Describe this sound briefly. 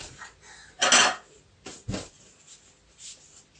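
Thin pastilla pastry sheets rustling and crinkling as hands fold them over the filling, in scattered short touches.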